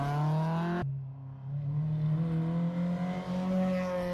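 Peugeot 206 rally car's engine accelerating hard, its pitch rising. About a second in, the sound cuts to a Peugeot 205 rally car's engine pulling under load, its pitch climbing slowly and steadily.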